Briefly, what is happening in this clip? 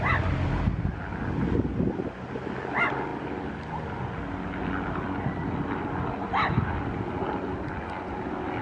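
Bell 206 helicopter flying past low overhead.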